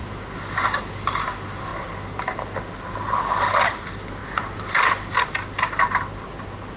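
Skateboard wheels rolling and scraping on the concrete of an empty pool, building to a fall about three and a half seconds in, followed by the board clattering on the concrete in a quick run of sharp knocks. A steady low hum sits underneath.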